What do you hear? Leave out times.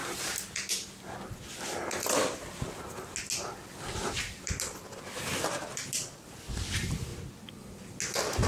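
Scattered light clicks and rustles at irregular intervals: handling noise as a flashlight wrapped in a sheet of paper is moved about, with a few sharper clicks now and then.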